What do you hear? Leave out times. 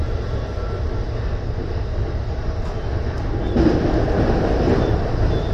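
Running noise inside a Keihin-Tohoku–Negishi Line electric commuter train.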